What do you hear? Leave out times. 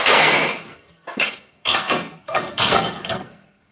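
Plates being set into a dishwasher's lower wire rack: about five clattering knocks of a white plate and a steel plate against the rack and the pans already loaded.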